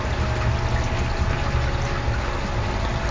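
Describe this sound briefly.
Steady background rush, like running or trickling water, over a low rumble, with faint held tones above it.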